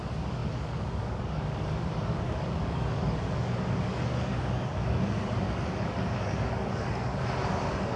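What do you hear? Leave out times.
Steady road traffic noise from cars passing on a busy multi-lane road.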